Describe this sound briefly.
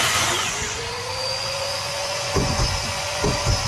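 DUSS DIA 200 HWS diamond core drill running and cutting dry through concrete.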